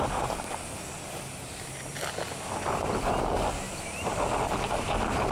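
Chevrolet Silverado ZR2 Bison pickup's engine running under light throttle as it creeps up a loose gravel and rock hill in two-wheel drive, with wind buffeting the microphone.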